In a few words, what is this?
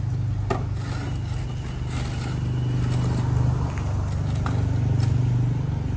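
vehicle engine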